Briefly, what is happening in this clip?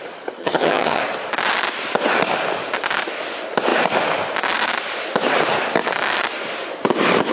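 A 200-gram consumer fireworks cake firing a long rapid run of shots and bursts, one after another, with crackling between them.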